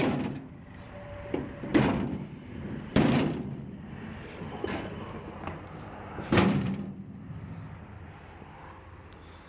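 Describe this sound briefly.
A sheet-steel shield on a John Deere L340 large square baler being slammed shut over and over: a run of loud metal bangs, each with a short ring.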